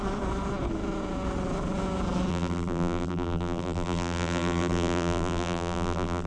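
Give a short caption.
Two-stroke shifter kart engine heard on board at racing speed, with other karts running close ahead.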